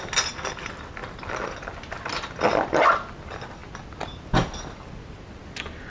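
Handling noise from camera-bag contents being moved by hand: scattered rustling and light clicks, a louder spell of rustling about three seconds in, and a sharp knock a second or so later.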